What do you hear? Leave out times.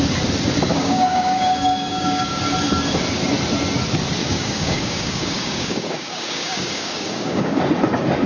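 1948 Robert Stephenson and Hawthorn 0-4-0 saddle-tank steam locomotive working hard up a steep 1-in-38 incline, heard from the train behind it along with the wheels clicking over the rail joints.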